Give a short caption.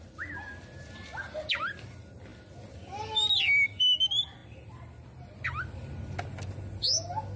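Oriental magpie-robin singing in broken phrases.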